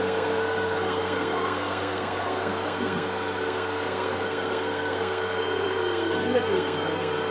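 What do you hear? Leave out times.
Upright vacuum cleaner running with a steady motor drone and a constant hum.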